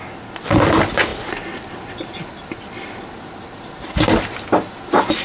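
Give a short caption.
Cardboard box knocking and scraping as a cat moves and paws inside it.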